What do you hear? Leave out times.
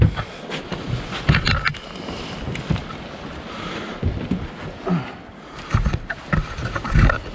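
Scattered knocks and thumps of gear being handled on a fishing boat, over a low steady background.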